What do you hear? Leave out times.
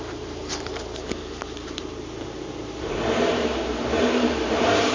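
Abarth 500's 1.4-litre turbocharged four-cylinder idling through its original exhaust.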